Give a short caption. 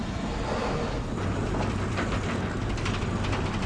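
Old machinery rumbling steadily.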